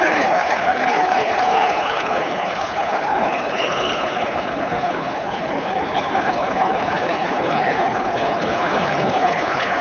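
Large stadium crowd of football supporters cheering, shouting and clapping: a steady wash of many voices with no single rhythm.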